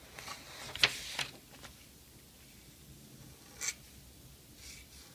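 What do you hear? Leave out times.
Pointed dip nib scratching across paper in short pen strokes.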